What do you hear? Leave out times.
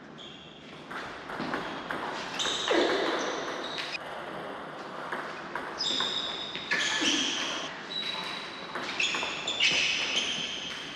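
Table tennis balls clicking off rackets and Butterfly tables in quick rallies, the sharp pings echoing around a large hall.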